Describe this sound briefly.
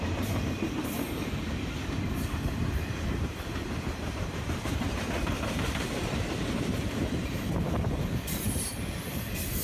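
Union Pacific double-stack intermodal freight train's container-laden well cars rolling past close by: a steady, loud rumble of cars and wheels, with wheels clicking over rail joints throughout.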